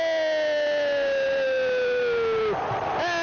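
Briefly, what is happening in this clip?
Brazilian TV football commentator's long goal shout.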